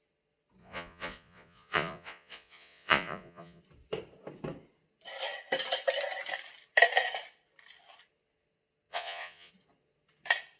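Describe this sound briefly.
Cordless drill driver running in short, irregular bursts, backing out cabinet door hinge screws, between knocks and clatter of the metal hinges, screws and the wooden cabinet door being handled.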